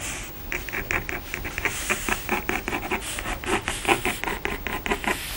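Water-soluble coloured pencil (Inktense) scratching on watercolour paper in quick short shading strokes, several a second, faint and starting to come thick about half a second in.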